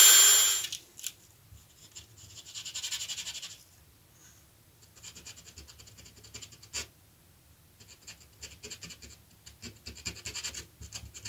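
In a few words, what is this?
sandpaper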